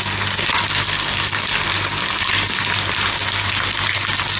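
Marinated fish pieces frying in hot oil in a pan: a steady sizzle full of small crackles and a few sharper pops. The fish is fried through on both sides.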